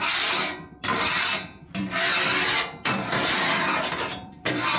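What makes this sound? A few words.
griddle scraper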